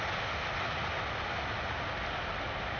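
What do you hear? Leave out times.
Boeing 777-300ER jet airliner with twin GE90 engines arriving.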